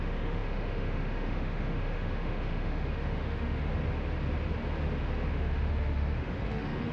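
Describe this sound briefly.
Steady low rumble of a vehicle heard from inside as it moves slowly, with a few small clicks and rattles now and then.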